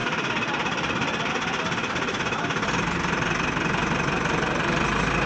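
A steady machine noise with a rapid, even beat, like an engine running.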